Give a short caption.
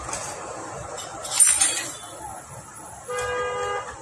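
Hand tools clicking and clinking against a scooter engine.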